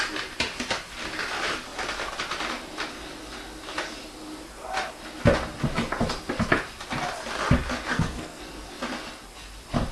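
Irregular knocks, bumps and rustling as a porcelain toilet bowl is lowered onto the wax ring and settled over the floor bolts, with a cluster of sharper thumps from about five and a half seconds in.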